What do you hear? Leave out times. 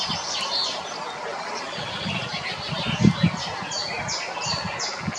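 Songbirds singing and calling, with many chirps and fast trills throughout. Several low rumbles break in.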